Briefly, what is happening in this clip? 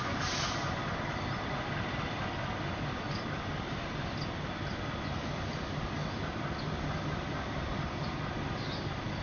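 Diesel-electric locomotive hauling a passenger train past at low speed.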